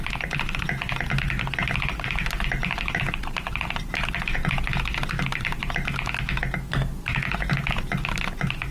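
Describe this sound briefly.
Steady typing on a TX60 custom mechanical keyboard with a brass plate, lubed linear switches (Kailh Pro Berry stems in MX Black housings) and SA-profile keycaps: dense, rapid keystrokes with a few short pauses.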